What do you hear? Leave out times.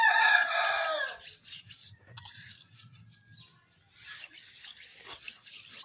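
A steel knife blade is stroked rapidly back and forth on a wet red sharpening stone, making a scraping rasp that comes in stretches.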